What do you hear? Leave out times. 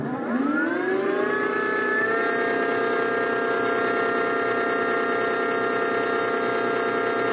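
Brushless outrunner motor driven by a cheap ESC spinning up.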